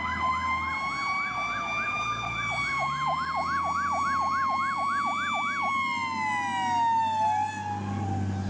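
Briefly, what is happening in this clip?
Fire truck sirens on an emergency response.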